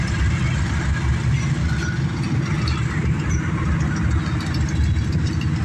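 Car engines running with a steady low rumble.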